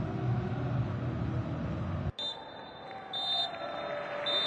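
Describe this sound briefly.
Referee's whistle blowing full time: three blasts, two short and a longer last one, over stadium crowd noise, which carries on after the whistle.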